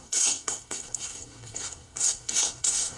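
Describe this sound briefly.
Flat steel spatula scraping and clinking against an aluminium kadai while stirring and frying a thick ground masala paste.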